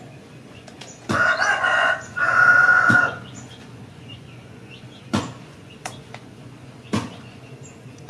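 A rooster crows once, a two-part call with a short break in the middle, about one and a half seconds in. A few sharp clicks follow.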